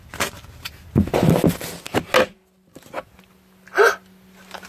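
Handling noise from a phone being picked up and moved: rustling and one sharp knock about two seconds in, then a brief gasp-like voice sound near four seconds in, with a faint steady hum coming in after the knock.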